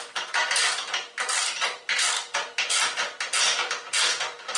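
Socket ratchet wrench clicking in repeated short strokes, about two a second, as it tightens nuts onto carriage bolts.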